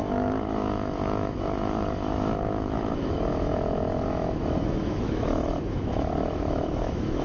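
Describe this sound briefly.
Dirt bike engine running under way, its pitch shifting with the throttle and dropping away briefly a few times.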